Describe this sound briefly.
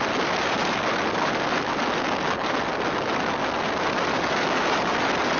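Steady rush of wind past a motorcycle at cruising speed, with engine and road noise blended in and no clear engine note standing out.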